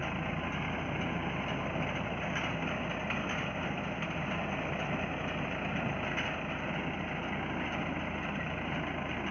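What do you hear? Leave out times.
Farmtrac tractor's diesel engine running steadily while driving a mounted wheat reaper through the standing crop.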